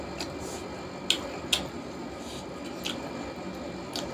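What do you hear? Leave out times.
Close-miked wet mouth sounds of eating with the fingers: lip smacks and sharp sucking clicks while chewing pieces of chicken curry. There are about six clicks in all.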